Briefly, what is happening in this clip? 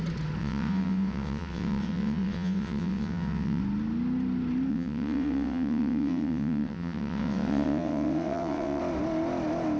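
Ultra4 race car's engine revving up and down under load as it crawls over rough trail, its pitch wavering rather than holding steady.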